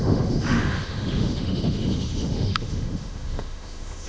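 An Appaloosa horse walking on a dirt forest track, heard from the saddle: hoofbeats and the jostle of the ride, which fade near the end, with one sharp click about three seconds in.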